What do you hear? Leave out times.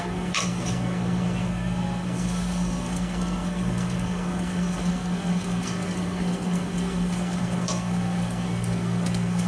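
Metal tongs clinking and scraping in a stainless steel bowl as a liquid is stirred.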